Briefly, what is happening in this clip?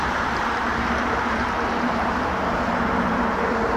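Jet engines of an Airbus A330-300, its Rolls-Royce Trent 700 turbofans at takeoff thrust on the takeoff roll, heard from a distance as a steady rushing noise with faint hums.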